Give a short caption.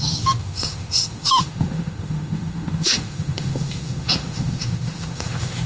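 Yorkshire terrier puppy snuffling and moving about in grass, faint.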